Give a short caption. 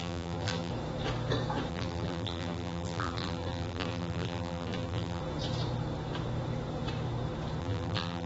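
A person chewing grilled shrimp and rice.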